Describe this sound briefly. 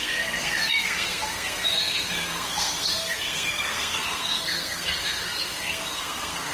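Many small birds chirping and twittering over a steady background noise.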